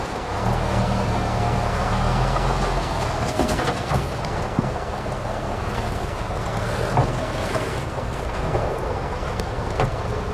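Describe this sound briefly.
Engine of an 8x8 trial truck running under load as it crawls over rocks.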